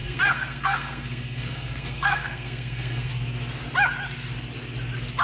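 Yorkshire terrier barking at a groundhog: about six faint, short, high yaps, some in quick pairs.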